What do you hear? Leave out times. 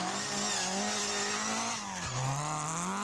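Rally car engine revving hard, its pitch climbing and dropping again and again with gear changes and throttle lifts.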